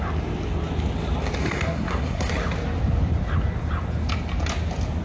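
Outdoor background noise: a steady low rumble with a low hum, and short high-pitched chirps and squeaks scattered through it.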